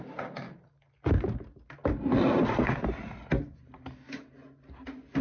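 A clear plastic organizer drawer full of toys is handled and set down on a table: a heavy thunk about half a second in, a clatter of the contents, then another sharp knock, with smaller knocks after.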